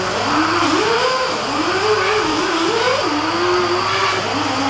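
A steady machine hum, with a person's voice rising and falling over it.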